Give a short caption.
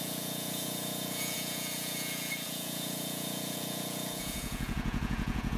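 Band sawmill running steadily with a loud engine-like drone as it cuts albasia wood.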